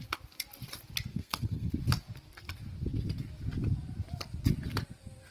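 Footsteps on a paved village road, sharp slaps or clicks about twice a second at walking pace, over bursts of low rumbling noise on the handheld microphone.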